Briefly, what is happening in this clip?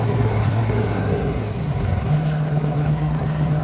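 Kubota M9540 tractor's four-cylinder diesel engine running steadily, heard from the driver's seat.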